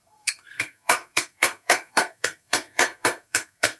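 Hand clapping: one regular run of about thirteen claps, about four a second, starting about half a second in.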